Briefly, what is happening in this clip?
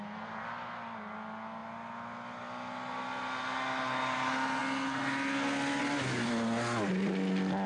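Citroën Saxo rally car's engine revving hard on a gravel stage.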